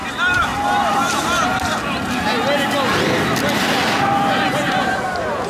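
Football stadium crowd ambience: a steady murmur of many distant voices with scattered shouts, swelling slightly midway.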